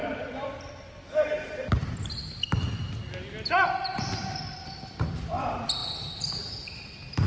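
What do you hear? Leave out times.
Men's league basketball game on a hardwood court: the ball bouncing repeatedly, sneakers squeaking in short high chirps, and players calling out, echoing in a large gym.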